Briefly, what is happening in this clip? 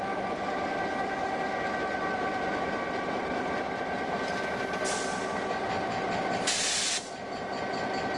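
EMD GP9 diesel-electric locomotive's two-stroke V16 engine running steadily as the unit rolls slowly past.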